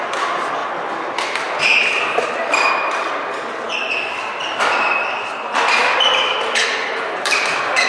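Badminton rally in a large hall: sharp racket strikes on the shuttlecock about once a second, with short high squeaks of court shoes on the floor between them.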